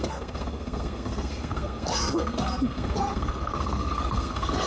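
Tractor engine running steadily under way, a low hum with a steady high whine over it. A short cough-like burst and brief voice sounds come about one and a half seconds in and again near the end.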